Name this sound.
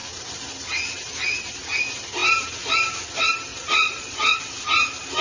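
shower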